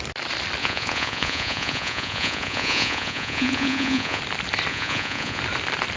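Steady rain falling, with many small drops ticking on an umbrella overhead.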